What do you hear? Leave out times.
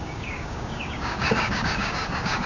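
An applicator rubbing plastic restorer into a car's plastic trim.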